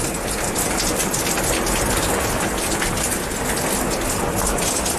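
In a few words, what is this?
rain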